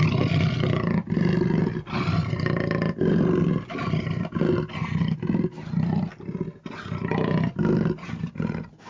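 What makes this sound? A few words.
tiger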